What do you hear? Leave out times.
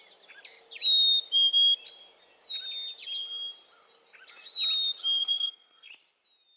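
Black-capped chickadees calling: several clear two-note 'fee-bee' whistles, each a high note dropping to a slightly lower one, mixed with short chips and a quick run of notes.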